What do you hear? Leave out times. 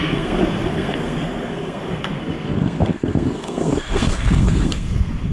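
Wind rushing over the microphone of a selfie-stick camera and a snowboard sliding through deep powder snow, in loud rushing surges that rise and fall with the riding.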